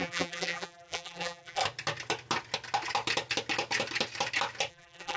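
Raw eggs being beaten with a utensil in a plastic container: quick clicking strokes of the utensil against the container, several a second, with a brief pause near the end.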